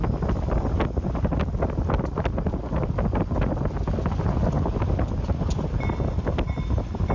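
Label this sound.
freight train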